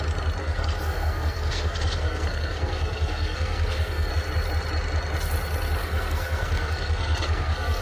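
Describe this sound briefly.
Diesel-electric locomotive engine idling: a steady low throb with an even, fast pulse.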